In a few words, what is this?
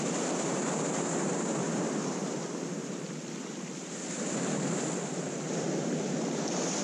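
ocean waves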